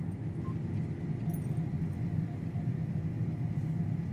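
Combine harvester running steadily while cutting in the field: a constant low rumble with no let-up.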